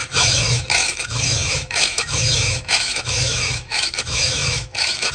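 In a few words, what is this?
file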